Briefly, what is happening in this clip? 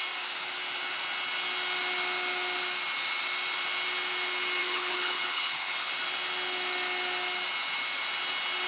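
Handheld plunge router running at full speed with a steady high whine, its spinning bit cutting grooves into a wooden board.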